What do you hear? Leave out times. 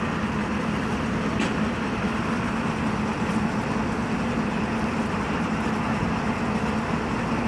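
Engines of a column of tracked armoured vehicles and a UAZ jeep idling together in a steady low drone.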